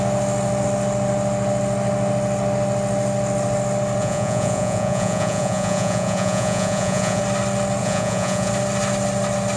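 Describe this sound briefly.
Massey-Ferguson 8570 rotary combine harvesting corn: diesel engine and threshing machinery running steadily under load, with a constant whine over the drone. It fades a little as the combine moves away.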